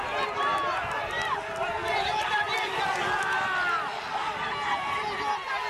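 Trackside crowd shouting and cheering during a horse race, many voices yelling over one another in rising and falling cries.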